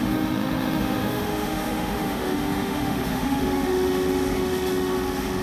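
Steady room noise of a buffet dining area: a low even hum, with faint held tones that shift in pitch every second or two.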